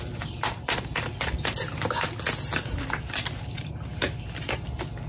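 A tarot deck being shuffled by hand: a run of irregular light clicks and flicks as the cards slap against each other.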